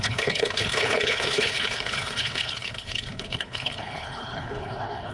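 Ice cubes clattering rapidly into a stainless steel insulated mug from a soda fountain's ice chute. About four seconds in, this gives way to a steady rush of water from the fountain's water tap running over the ice.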